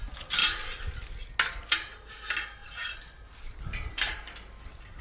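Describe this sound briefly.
Scrap being handled: a tangle of Christmas light strings and a metal bicycle wheel rattling and clinking, with irregular clatters and knocks.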